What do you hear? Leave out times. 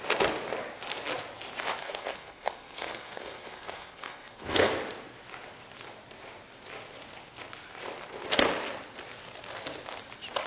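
Bare feet shuffling and stepping on padded exam mats.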